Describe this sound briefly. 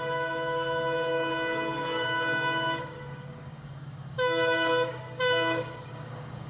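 WDP4D diesel locomotive's multi-note horn sounding in a string of long blasts.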